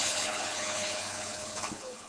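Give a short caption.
Vacuum cleaner running steadily with a constant whine.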